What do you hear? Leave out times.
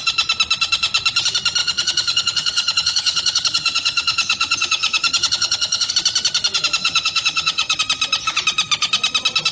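Oriental dollarbird (tengkek buto) calling: a harsh rattle of very fast pulses at a steady pitch that wavers slightly, kept up without a break.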